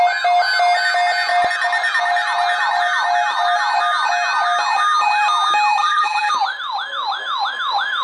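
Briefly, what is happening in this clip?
Several weather alert radios sounding their alarm at once for a flash flood watch.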